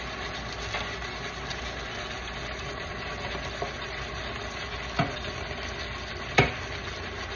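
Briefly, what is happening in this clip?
A pot of chicken wings and black mushrooms simmering in oyster sauce gives a steady hiss, while a spoon stirs in it. There are a few sharp knocks of utensils against the pot.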